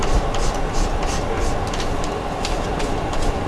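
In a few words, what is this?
scraping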